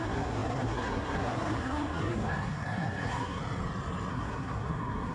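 Long-handled gas torch burning with a loud, steady rushing roar, its tone sweeping down and up a few times.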